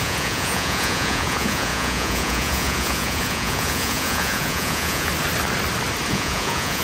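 Steady hiss of rain falling, mixed with the rush of a swollen, fast-flowing river.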